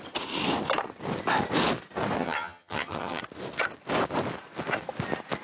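Parts and hand tools being handled while refitting a Honda ADV 150 scooter's swing-arm area and tire hugger: a run of irregular clicks and knocks with short scrapes.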